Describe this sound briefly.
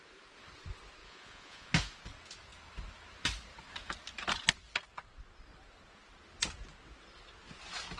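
Machete chopping wood.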